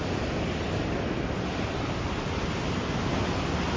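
Heavy surf breaking and washing over shoreline rocks in a steady rush, with wind buffeting the microphone.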